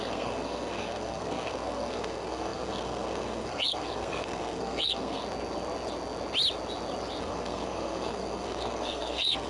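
Bald eagle giving six short, high-pitched chirping calls, spaced about a second or more apart, the loudest near the end, over a steady outdoor hiss.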